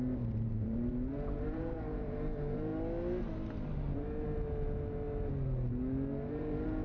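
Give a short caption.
Nissan R32 Skyline's engine heard from inside the cabin on a hard autocross run, revving up and falling back again and again as the driver accelerates, shifts and lifts for the corners.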